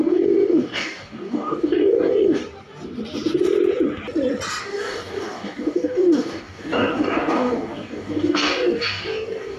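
Domestic pigeon cooing over and over, a run of low coos about one a second: the courtship coo of a male displaying with fanned tail. A few short sharp rustles come in between.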